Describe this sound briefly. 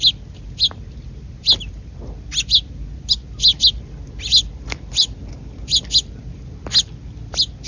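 Small songbirds chirping.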